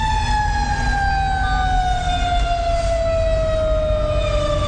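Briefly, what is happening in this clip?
Siren of a 2010 Pierce Velocity fire engine responding to a call, heard from inside the cab.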